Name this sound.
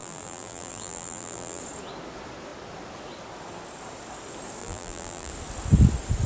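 insects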